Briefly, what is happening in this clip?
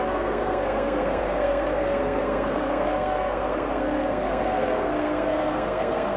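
Engine of a single-drum road roller running steadily close by, a constant mechanical drone with a slight wavering in pitch.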